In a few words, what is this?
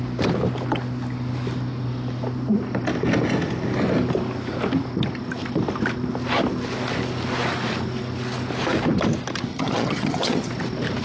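kayak gear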